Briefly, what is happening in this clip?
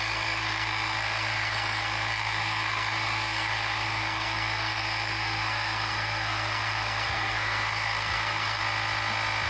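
A Carsun cordless tyre inflator runs steadily, pumping up a bicycle tyre, with a constant motor-driven drone that holds the same level throughout.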